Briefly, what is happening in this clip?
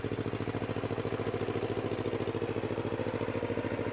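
Two-wheel power tiller's engine running steadily with an even, rapid beat as it pulls the cage wheels through flooded paddy mud while ploughing.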